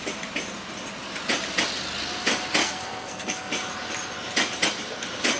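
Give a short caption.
A passing train's wheels clattering over rail joints, an irregular run of sharp clicks and knocks.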